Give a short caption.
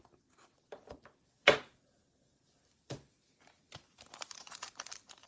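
A few sharp plastic clicks as a trading card is slid into a clear top loader.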